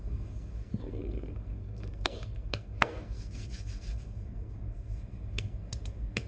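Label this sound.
clicks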